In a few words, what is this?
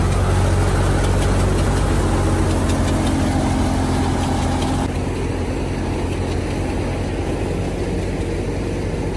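wheat thresher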